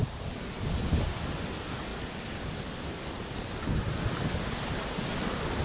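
Whitewater rapids on a river running high, a steady rush of churning waves close around an inflatable kayak, with wind noise on the microphone.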